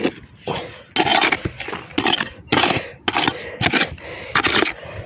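Small hand digging shovel scooping into dry, crumbly soil: a run of irregular scraping, crunching strokes as a deep hole is dug out.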